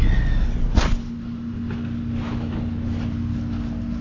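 Car cabin road noise, a steady low rumble, that cuts off abruptly about a second in, followed by a quieter steady hum of a couple of low tones.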